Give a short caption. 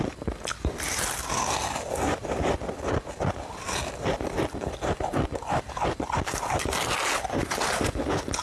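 Close-miked crunching and chewing of powdery freezer frost, a dense run of crisp crackles from the mouth, with a spoon scraping and scooping frost from a steel bowl.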